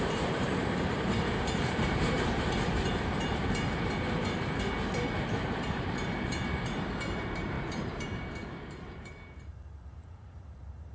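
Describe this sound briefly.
Freight cars rolling past close by: a steady rumble and rattle of steel wheels on rail.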